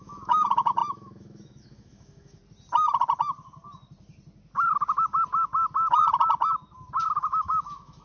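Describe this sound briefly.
Zebra dove (perkutut) singing.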